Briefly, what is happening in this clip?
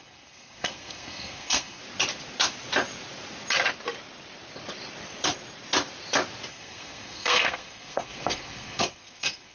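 Machete chopping and splitting green bamboo on a wooden block.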